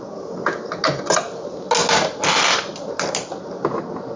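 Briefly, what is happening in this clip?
Irregular light clicks and taps of hand tools and plastic parts being handled.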